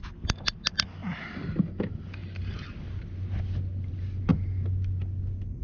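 A small fish being reeled up to a kayak and landed by hand: a quick run of sharp clicks and knocks near the start, then splashing at the surface and scattered ticks, over a steady low hum.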